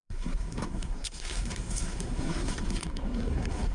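Car driving along a road, heard from inside the cabin: a steady low rumble of engine and tyres with several short clicks and rattles.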